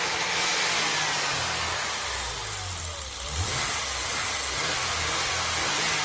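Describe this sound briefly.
BMW M20B20 2.0-litre straight-six running fully warmed up, heard close to its air intake at the air-flow meter, with a strong steady hiss of intake air and a pitch that wavers slightly up and down.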